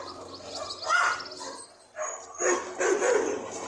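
Dog barking in short, sharp barks: one at the start, another about a second in, then a quick cluster of barks and yips about two and a half seconds in.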